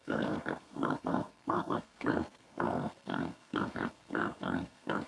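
An animal calling in short, rough calls, about two a second, each under half a second long.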